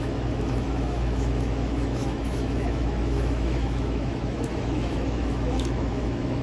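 Steady low room hum in a restaurant, with a few faint clicks of eating pizza on top.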